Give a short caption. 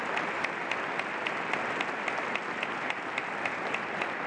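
Crowd applauding.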